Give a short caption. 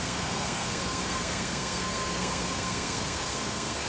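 Steady hiss of an old television broadcast soundtrack, with a thin constant tone and a low hum running through it.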